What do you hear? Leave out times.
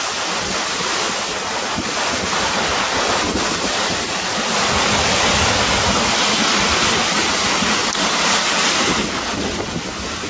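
Flooded river rushing past below a bridge, a loud steady wash of water noise.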